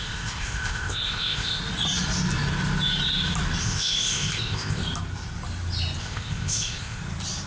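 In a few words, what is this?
batter squelching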